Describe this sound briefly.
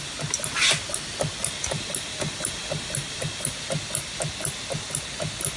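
Haynes model Stirling hot-air engine running on a spirit burner.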